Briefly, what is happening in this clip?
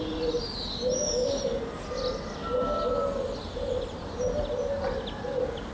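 A dove cooing in a steady run of low, repeated phrases, with high chirping and twittering of swallows and other small birds above it.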